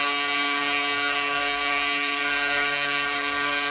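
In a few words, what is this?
TIG welding arc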